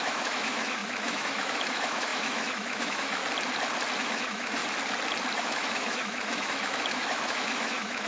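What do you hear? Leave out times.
A small rocky stream running steadily over a little cascade of stones, a continuous even rush of water.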